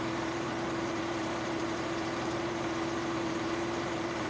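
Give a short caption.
Grass chopper machine running with a steady hum.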